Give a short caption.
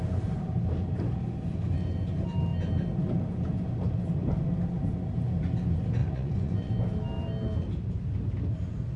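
Running noise of a 415 series electric multiple unit heard in the cab of its leading car: a steady rumble of wheels on rails.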